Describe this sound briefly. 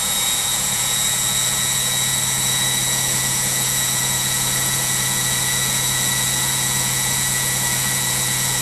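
Logik front-loading washing machine in its final spin, the drum turning at a steady high speed with a high-pitched motor whine over a low hum.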